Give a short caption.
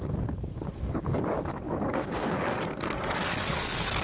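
Wind rushing over the microphone of a camera riding on a moving motorcycle, with the motorcycle engine running underneath.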